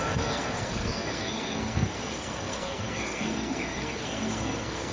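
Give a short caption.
Open-air background noise with small birds chirping in short, scattered calls.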